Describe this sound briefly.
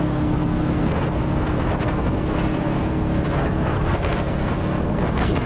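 2021 Honda Rebel 500's parallel-twin engine running through a TBR Comp S exhaust, holding a steady note while cruising, with wind rushing over the microphone.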